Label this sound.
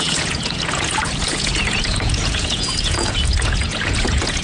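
canoe paddling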